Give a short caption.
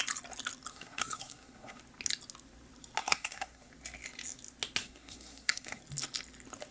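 Close-miked chewing and biting of sausages, their casings snapping, with many quick, irregular wet clicks and crunches from the mouth.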